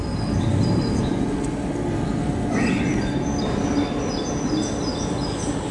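Outdoor background of a town square: a steady low rumble with small birds chirping high and repeatedly in two spells, early and again from about the middle.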